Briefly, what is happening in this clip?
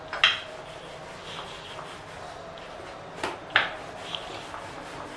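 Wooden rolling pin rolling paratha dough flat on a silicone mat, a soft rubbing, broken by three sharp clicks.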